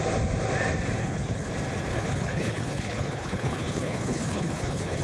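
Steady engine and rotor rush of a camera helicopter filming a cycling peloton from above, without any rhythm standing out. It changes about a second in, as the sound switches over from the ground-level feed.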